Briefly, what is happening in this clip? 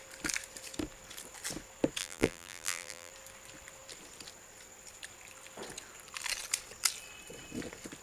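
Two people eating fuchka (pani puri) fast: crisp, hollow puri shells cracking and crunching as they are broken and bitten, with chewing in between.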